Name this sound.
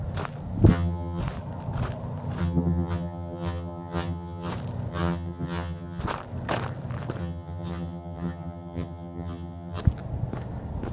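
footsteps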